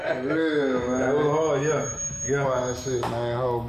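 Men's voices exclaiming in drawn-out, swooping calls, no clear words.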